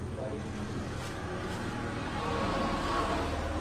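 Street ambience with a motor vehicle passing: a broad engine-and-tyre noise swells to its loudest about three seconds in, then eases, over a steady low hum.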